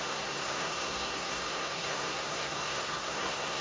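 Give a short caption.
Lucas swingblade sawmill's petrol engine running steadily while sawing, a loud constant drone that holds the same pitch throughout.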